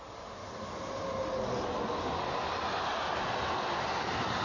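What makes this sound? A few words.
freight train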